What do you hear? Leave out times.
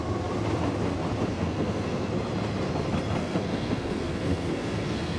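Two CSX diesel freight locomotives approach and pass, a deep steady engine drone with a higher whine, growing louder as they near.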